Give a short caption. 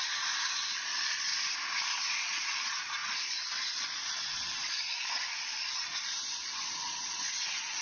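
Compressed-air blow gun hissing loudly as it blows out the cavities of a silicone moulding press's mould, in long bursts with a few short pauses where the trigger is let go.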